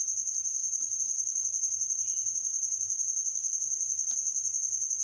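A cricket trilling: a high, steady tone broken into rapid, even pulses throughout.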